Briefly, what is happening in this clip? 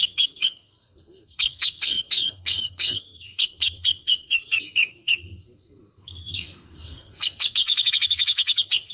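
A caged grey-cheeked bulbul (cucak jenggot) sings in bursts of rapid, trilling, chattering notes.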